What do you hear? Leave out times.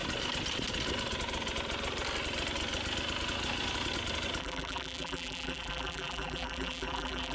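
Husqvarna TE 250i two-stroke enduro motorcycle engine running steadily at low revs, with a fast, even pulsing and no big revving.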